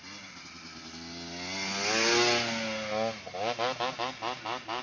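Quad ATV engine revving hard as it approaches and passes close, loudest about two seconds in, its pitch dropping as it goes by. Then, climbing a steep sand hill under load, the engine note surges and falls in quick pulses about three times a second.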